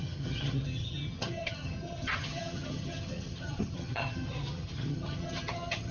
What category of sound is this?
Soundscapes > Other